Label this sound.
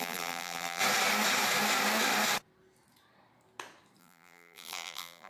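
blender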